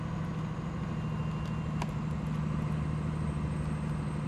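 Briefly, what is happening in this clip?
Cummins ISL8.9 inline-six diesel of a Dennis Enviro 500 double-decker bus running under way, its drone holding steady in stretches and stepping in pitch.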